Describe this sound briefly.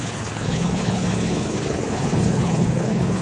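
Ford F-250 pickup's engine revving up and down again and again as the truck drives through mud.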